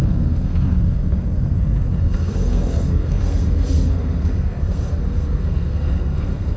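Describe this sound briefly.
A car driving, heard from inside: a steady low rumble of engine and tyre noise.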